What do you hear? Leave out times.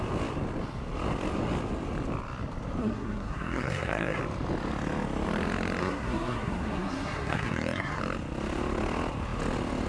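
Honda CRF450R's single-cylinder four-stroke engine revving up and down repeatedly under throttle as the bike is ridden on a dirt motocross track, with heavy wind noise on the microphone.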